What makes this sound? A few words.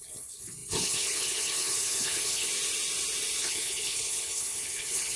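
water tap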